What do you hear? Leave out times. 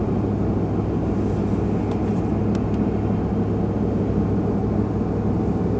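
Steady engine and road noise heard inside a vehicle driving along a highway, with a constant low hum and a steady droning tone.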